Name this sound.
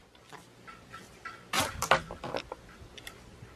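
sticks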